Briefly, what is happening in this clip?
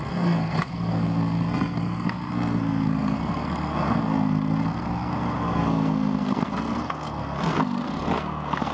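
Toro 518 ZR Power Clear snow blower's small four-stroke engine running hard while cutting through deep, heavy snow, its pitch dipping and recovering again and again as the load changes.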